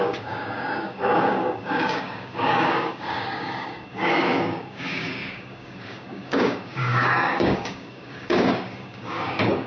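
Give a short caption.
Slowed-down audio of a boy raging at a computer keyboard.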